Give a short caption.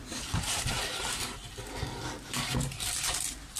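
Packaging being handled while unwrapping a parcel.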